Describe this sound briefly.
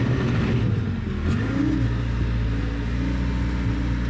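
Ride-on trencher's engine running with its revs rising and falling.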